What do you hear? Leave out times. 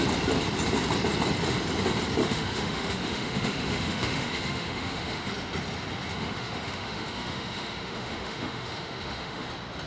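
Freight train of Talbot self-discharging hopper wagons rolling by, wheels clicking over the rail joints, the sound fading steadily as the wagons move away.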